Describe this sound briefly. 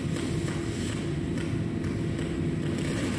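Cloos GLC 503 CAPO MIG welding set switched on and running idle.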